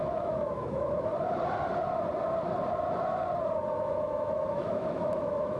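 Eerie sustained tone over a low rumble on the opening-titles soundtrack; the tone slowly wavers in pitch, like a howling wind effect.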